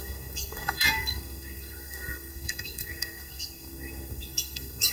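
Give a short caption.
Metal jaffle iron clinking as its long handles are unlatched and pulled apart.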